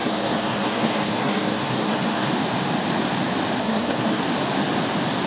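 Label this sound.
floodwater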